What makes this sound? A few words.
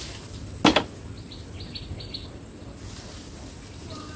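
pruning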